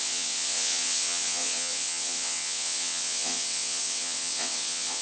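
Prawns sizzling steadily as they fry in hot oil in a frying pan, stirred with a wooden spatula that knocks lightly against the pan a couple of times in the second half.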